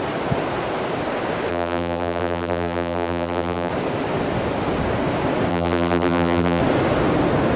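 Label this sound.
ocean surf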